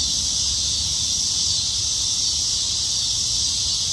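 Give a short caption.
Loud, steady chorus of summer insects, a continuous high-pitched buzzing drone that never breaks.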